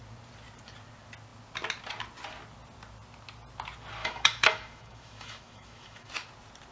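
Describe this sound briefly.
Paper strips of a hand-built paper grid being bent and handled, giving scattered short rustles and clicks.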